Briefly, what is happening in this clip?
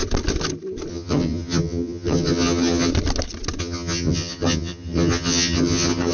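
Barn owl attacking pigeons in a wooden nest box: wings beating and bodies thrashing and knocking against the box in a loud, irregular scuffle.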